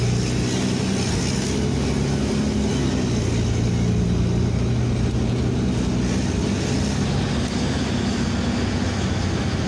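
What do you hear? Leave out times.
Cummins ISBe 6.7 inline-six diesel of a city bus running with a straight-through (open) exhaust, heard on board.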